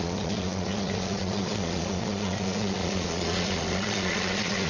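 Chicken breast sizzling in a frying pan over the steady hum of a range hood fan, with a few light taps of a utensil in the pan near the end.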